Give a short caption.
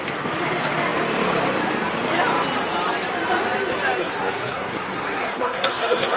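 Background chatter of several voices over street noise and the sizzle of jalebis and pakoras deep-frying in a large kadai of hot oil, with a few light clicks.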